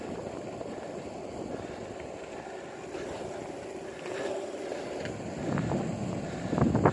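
Longboard wheels rolling on an asphalt path, a steady rumble, with wind buffeting the microphone; the wind gusts grow louder in the last couple of seconds.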